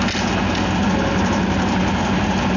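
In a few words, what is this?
wood cutting machine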